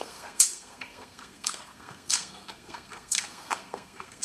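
Close-miked eating of rice vermicelli noodles in spicy broth: about six short, wet slurps and mouth smacks, spaced irregularly.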